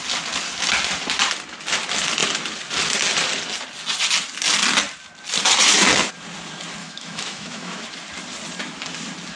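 Plastic wrapping crinkling and rustling as it is cut open with scissors and pulled off by hand, in irregular bursts with the loudest about six seconds in, then a softer rustle.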